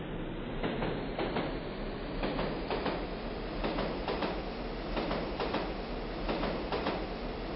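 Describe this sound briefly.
Metro train running on the rails.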